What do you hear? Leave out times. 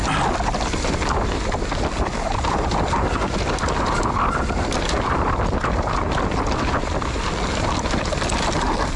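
Mountain bike descending a dirt trail: wind buffeting the camera microphone and tyres rolling over the ground make a steady rush, with many short clicks and knocks from the bike jolting over bumps.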